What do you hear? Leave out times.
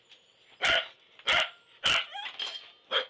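Pembroke Welsh Corgi barking.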